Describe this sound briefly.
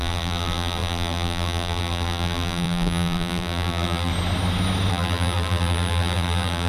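Fire engine backing up.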